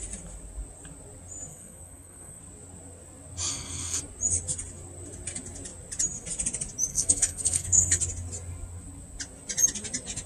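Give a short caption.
Hummingbirds chipping and chattering around feeders, as in squabbling over the feeders.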